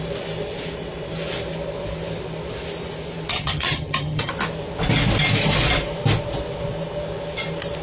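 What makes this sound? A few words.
knife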